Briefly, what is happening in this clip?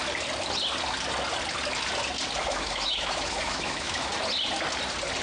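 Steady trickling water.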